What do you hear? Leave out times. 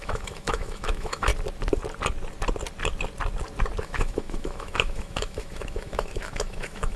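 Close-miked eating sounds: a quick, irregular run of wet, sticky clicks and smacks as chopsticks pull wide Chinese glass noodles out of a saucy mala stir-fry, along with chewing.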